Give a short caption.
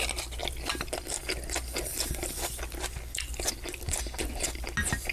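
Close-miked chewing of a mouthful of shredded salad: crunching with many small wet mouth clicks.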